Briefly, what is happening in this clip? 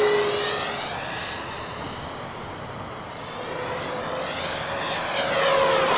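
Electric motor and propeller of a FlightLine RC Ta 152H model warbird whining in flight.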